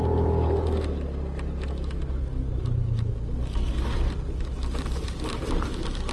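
Motorcycle engine running; its pitch falls about half a second in and then holds lower. In the second half a hiss and scattered crackles join in.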